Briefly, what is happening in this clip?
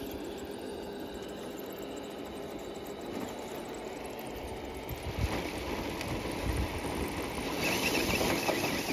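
Traxxas TRX6 six-wheel RC crawler's electric motor and geared drivetrain whining as it climbs a dirt bank on paddle tires.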